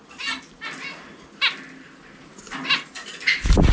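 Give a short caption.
Zebra finch chirping in a string of short, repeated calls.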